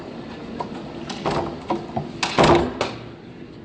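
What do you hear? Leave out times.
A wooden office door being handled.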